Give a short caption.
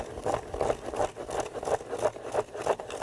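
Pen scratching on paper as a plastic Spirograph gear is wheeled round inside its toothed ring.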